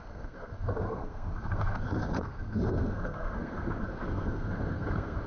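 Wind buffeting the microphone and water rushing and splashing along a sailing catamaran's hull as it sails hard, with a few louder knocks and splashes about halfway through.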